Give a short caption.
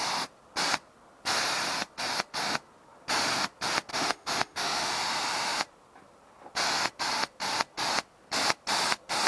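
Compressed-air paint spray gun hissing in repeated on-off bursts as the trigger is pulled and released.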